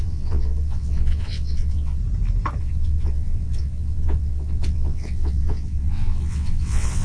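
Steady low rumble of a cruise ship, heard in a cabin, with scattered light clicks of wooden chopsticks against a plastic sushi tray.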